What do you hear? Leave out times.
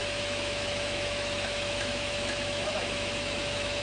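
Sliding-table table saw running steadily, its motor and spinning blade giving a constant whine over a dense hum.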